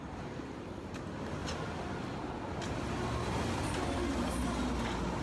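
A car approaching on the road, its engine and tyre noise growing steadily louder until about four and a half seconds in, then easing slightly as it goes by.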